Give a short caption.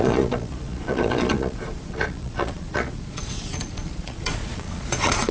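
Pliers gripping and turning the metal couplings of washer fill hoses on brass shutoff valves, unscrewing them: faint, irregular clicks, scrapes and creaks of metal on metal.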